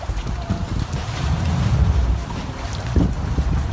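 Small passenger boat under way: a steady low rumble from its motor and hull, mixed with wind buffeting the microphone.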